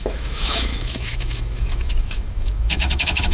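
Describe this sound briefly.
Small metal lathe running with a steady whine.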